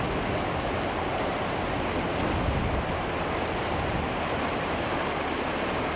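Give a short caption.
Floodwater rushing steadily across a street.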